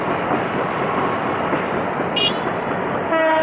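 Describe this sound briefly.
Meter-gauge passenger train cars rolling past with a steady noise.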